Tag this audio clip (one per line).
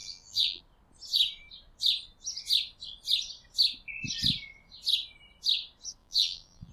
chirping
spring
nature
sparrows
field-recording
tweet
birdsong
chirp
birds
bird
sparrow